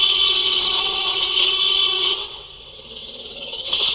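Film soundtrack of a rainy night scene: a steady hiss of rain with a held low tone under it, falling away sharply about two and a half seconds in.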